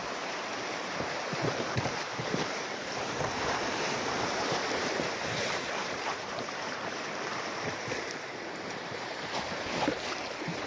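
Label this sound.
river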